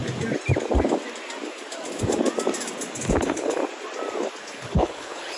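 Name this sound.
surf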